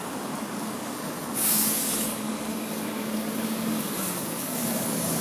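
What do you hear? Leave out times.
Diesel engine of a Volvo double-decker bus running as it comes up the bus lane and draws in close, its note wavering with the throttle.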